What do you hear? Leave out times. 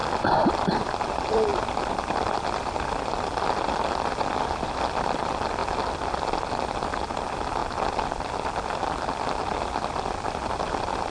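Steady rain falling.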